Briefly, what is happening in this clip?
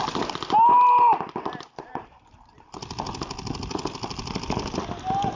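Paintball markers firing long, rapid strings of shots in three bursts, with players shouting across the field.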